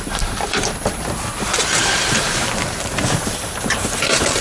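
Vinyl seat cover being handled and fitted to a car's rear seat: low rustling with a few sharp clicks, two near the start and a cluster near the end.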